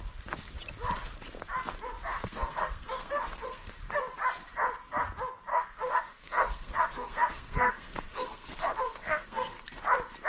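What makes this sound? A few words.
dog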